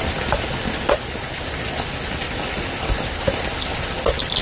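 A few sharp knocks: a loud one about a second in and another near the end, followed by a couple of lighter taps.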